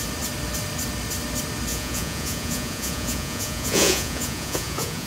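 Electric pottery wheel turning a wet clay mug under nitrile-gloved hands, faint, with a light regular ticking about five times a second. A brief louder rush of noise comes about three and a half seconds in.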